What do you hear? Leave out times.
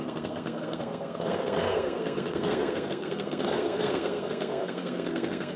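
Top-handle chainsaw running.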